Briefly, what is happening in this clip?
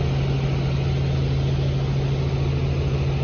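Helicopter in flight heard from inside the cabin.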